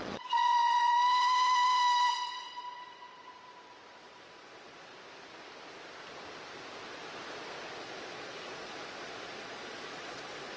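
Narrow-gauge steam locomotive whistle: one long, steady blast of about two seconds, its echo dying away. After it comes the steady rush of a river.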